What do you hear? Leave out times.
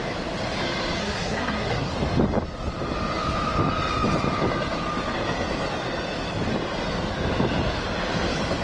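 Empty Union Pacific intermodal freight cars rolling past at close range: a steady rumble and rattle of steel wheels on rail, with clickety-clack over rail joints and short high squeals from the wheels here and there.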